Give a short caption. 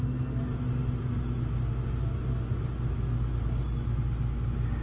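Hydraulic excavator's diesel engine running steadily under load as the boom and bucket work.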